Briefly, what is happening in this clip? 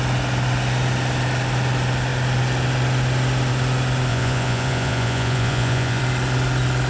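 Diesel farm tractor engine running loud and steady at one constant speed.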